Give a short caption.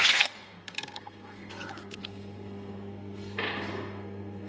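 Milling machine work.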